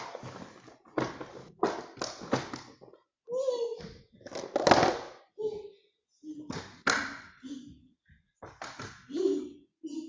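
Indistinct voices, some of them children's, mixed with scattered sharp taps and knocks.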